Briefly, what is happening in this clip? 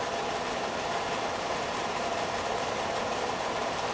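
Home-movie film projector running: a steady motor whirr with faint, regular ticking from the film transport.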